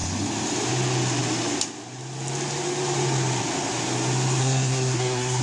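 UAZ Patriot SUV's engine held at high, steady revs as it strains to drive out of deep mud; the revs sag briefly a little over one and a half seconds in, then pick back up and hold.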